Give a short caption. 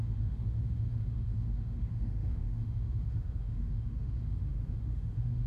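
Steady low rumble of a moving car's road and engine noise, heard from inside the cabin.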